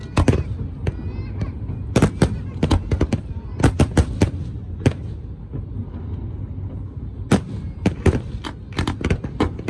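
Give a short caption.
Fireworks display: shells launching and bursting in a rapid, continuous barrage of sharp bangs over a low rumble.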